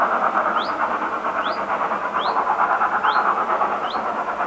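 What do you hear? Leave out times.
LSWR Urie S15 4-6-0 steam locomotive No. 506 working hard up a 1 in 60 gradient.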